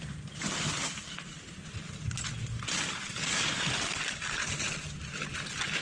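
Leaves and undergrowth rustling and crunching as someone moves through and handles forest-floor plants, with a few sharp snaps; the loudest snap comes about four seconds in.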